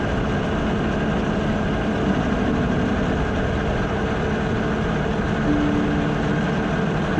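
Motorcycle engine running steadily while riding, under a steady rush of wind and road noise.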